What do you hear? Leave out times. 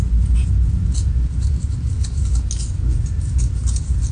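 A fine-toothed plastic comb and fingernails scratching along a dry, flaky scalp between locs, lifting dandruff flakes.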